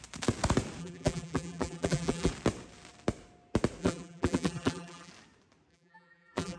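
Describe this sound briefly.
Consumer aerial fireworks going off.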